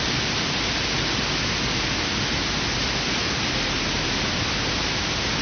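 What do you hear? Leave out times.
Fast-running whitewater of the Merced River, running high with snowmelt: a loud, steady rush.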